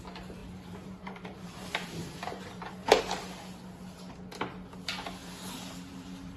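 Cables being handled and a connector plugged into the back of a video projector: a few clicks and knocks, the loudest about three seconds in, over a steady low hum.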